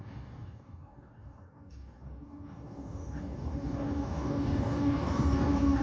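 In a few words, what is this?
locomotive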